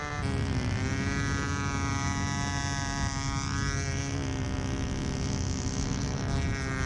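Enya 61 glow engine of a control-line stunt plane running at full power in flight, its pitch sagging and rising every few seconds as the plane climbs and dives through the manoeuvre. Wind rumbles on the microphone underneath.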